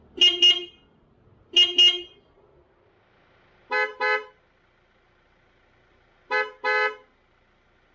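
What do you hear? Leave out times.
A Hyundai Accent's horn sounded in quick double toots.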